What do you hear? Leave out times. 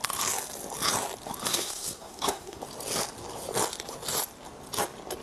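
Close-miked eating of crispy batter-fried enoki mushroom clusters: crunching bites and chewing, a quick irregular run of crisp crackles.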